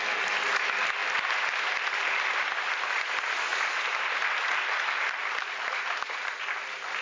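Audience applauding, a dense patter of clapping that eases off over the last couple of seconds.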